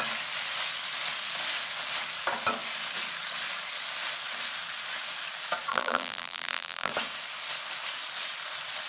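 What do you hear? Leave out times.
Cow tongue stir-frying in a stainless steel wok: a steady sizzle.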